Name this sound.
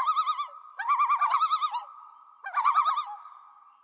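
animal call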